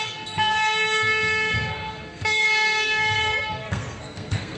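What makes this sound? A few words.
horn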